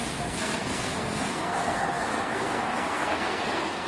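Loud, steady fairground din: a continuous rumble of ride machinery mixed with the noise of the crowd, with no single event standing out.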